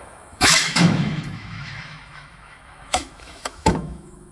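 A single shot from a suppressed PTR 91 .308 rifle with a Q Full Nelson suppressor, about half a second in, with a long fading tail. About three seconds in come three sharp metallic clicks as the rifle's cocking lever is worked back and released to cycle the action by hand.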